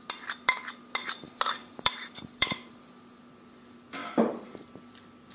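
Metal spoon clinking against a stainless-steel bowl and a ceramic bowl as minced mutton is scraped out: about seven sharp, ringing taps over the first three seconds, then a softer scrape about four seconds in.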